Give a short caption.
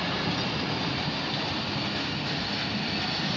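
Two passenger trains passing each other at speed, heard through an open carriage window: a loud, steady rumble of steel wheels on rails as the coaches of the other train run by close alongside.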